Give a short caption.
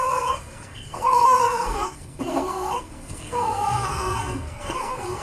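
Cats caterwauling during mating.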